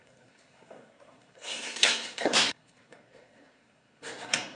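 Handling noise as a tape measure and a square are set against steel Unistrut channel and a cut line is marked: two short bursts of scraping and clatter, one about two seconds in and a weaker one near the end, with quiet between.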